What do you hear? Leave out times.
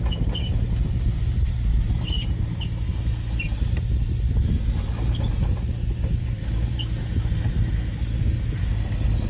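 Heavy diesel earthmoving machinery running steadily with a low engine drone. Short high squeaks and clicks of metal come and go over it.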